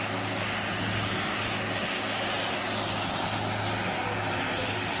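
Jetstream 41 airliner's twin Honeywell TPE331 turboprop engines running: a steady low drone under a loud, even rushing of propeller and engine noise.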